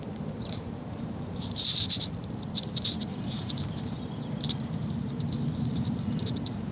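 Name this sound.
grass rustling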